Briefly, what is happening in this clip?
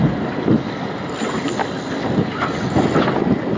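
Wind buffeting the microphone over water slapping and sloshing against a small boat's hull at sea, with a few faint knocks.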